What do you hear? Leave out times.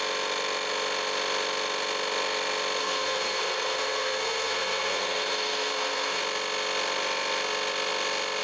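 Campbell Hausfeld FP2028 1-gallon, 120 V air compressor running steadily as it fills its tank, the pressure building from about 40 to 75 psi.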